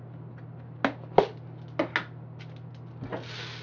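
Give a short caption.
Electric hot-air popcorn popper running.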